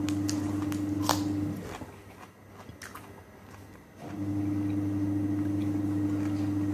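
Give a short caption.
A few crisp bites into a raw cucumber spear.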